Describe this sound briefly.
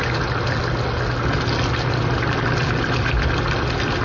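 Stovetop cooking: a pot of soybean-paste stew bubbling under a steady hum.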